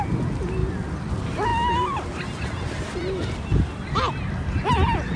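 Gulls calling: a drawn-out call ending just after the start, another about one and a half seconds in, then three quicker calls in the last two seconds.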